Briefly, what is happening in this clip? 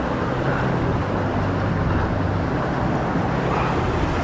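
Water rushing and splashing around a raft going down a water-park rapids ride channel.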